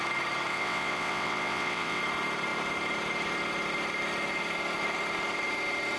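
CNC wood lathe spinning a wooden baseball bat blank as it is turned: a steady machine whine over an even hiss.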